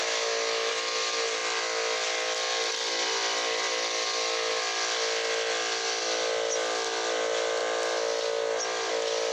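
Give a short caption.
A small motor humming steadily at one even pitch.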